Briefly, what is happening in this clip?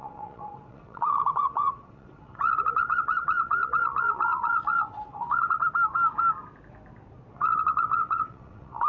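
Local zebra dove (perkutut) cooing: about a dozen phrases with short pauses between them.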